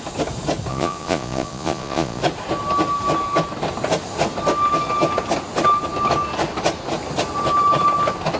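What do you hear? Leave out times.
Narrow-gauge steam locomotive.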